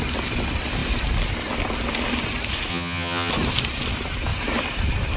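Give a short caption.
Downhill mountain bike rolling along a dirt singletrack: wind rumbling on the camera microphone, tyre noise on the dirt, and scattered clicks and rattles from the bike.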